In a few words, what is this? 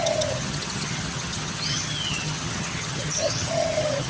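animal calls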